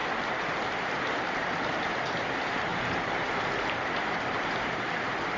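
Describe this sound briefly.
Heavy rain falling steadily on leaves, a dense even hiss of drops that neither swells nor fades.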